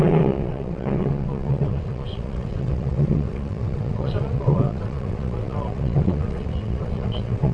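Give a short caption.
Running noise of a 285 series sleeper train heard inside a sleeper compartment: a steady low rumble from the moving train.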